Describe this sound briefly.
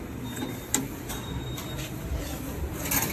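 Subway deposit refund machine drawing in a single-journey transit card and running its mechanism as it processes the card to return the 500-won deposit.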